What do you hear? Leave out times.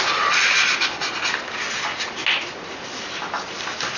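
Sheet of paper being folded by hand: irregular faint rustling as fingers rub along the folds to press the creases flat, with a few sharp crinkles.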